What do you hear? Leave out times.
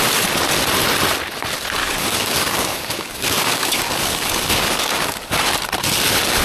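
Gloved hands rummaging through a wheelie bin packed with brown kraft packing paper and plastic bags: continuous rustling and crinkling of paper and plastic.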